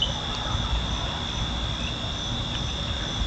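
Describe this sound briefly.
Night insect chorus of crickets or katydids: a steady, unbroken high trill, with scattered short chirps over it and a low steady rumble underneath.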